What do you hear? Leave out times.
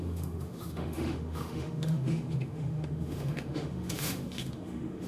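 Crisp toasted garlic bread, made on a dosa griddle, being broken and crumbled by hand: a scatter of faint crunching crackles.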